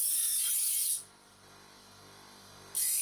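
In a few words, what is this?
bench grinder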